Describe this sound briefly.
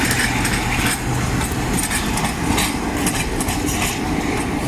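Two Class 47 diesel locomotives, running with their Sulzer twelve-cylinder engines, approach and pass hauling a train of coaches.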